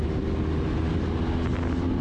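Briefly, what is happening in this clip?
Kawasaki Ninja ZX-10R's inline-four engine running at road speed, heard from the rider's seat under steady wind rush on the microphone.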